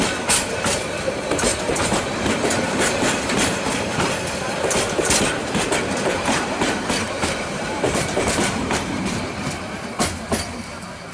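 Wheels of the Mohua Express's crowded passenger coaches clattering over the rail joints as the train rolls past close by, with a quick run of clicks and knocks. The sound fades near the end as the last coach moves away.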